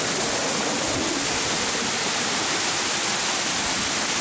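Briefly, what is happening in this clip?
Steady rush and hiss of Yamabiko Falls, a slender waterfall falling from a rock overhang and splashing onto mossy boulders at its base.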